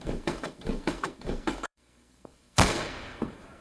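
Quick repeated sharp sounds, about four a second. Then a sudden drop to silence and two loud bangs about a second apart, the first ringing on and fading slowly.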